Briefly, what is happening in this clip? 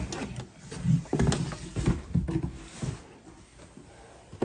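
A long cardboard product box scraping and rubbing against the inside of a larger cardboard shipping carton as it is worked out by hand.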